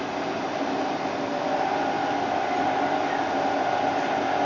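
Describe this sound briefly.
Odakyu 30000 series EXE Romancecar running, heard from inside its vestibule: a steady rumble of wheels and running gear.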